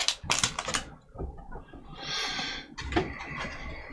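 Hands handling a small cardboard trading-card box: faint light taps and clicks, with a short rustle about two seconds in.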